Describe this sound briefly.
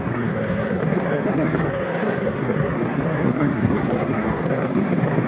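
Steady rumbling noise from a moving camera's microphone, wind and movement noise as it travels along the trail.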